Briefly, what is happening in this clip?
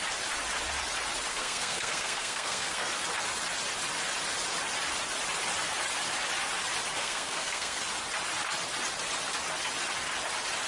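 Heavy rain falling steadily on a wet surface: a dense, even hiss with many small drop splashes.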